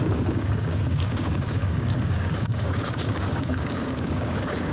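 Commencal Meta TR mountain bike rolling fast down a dirt singletrack: a steady rumble of wind on the microphone and tyres over dirt and stones, with the odd click and rattle from the bike.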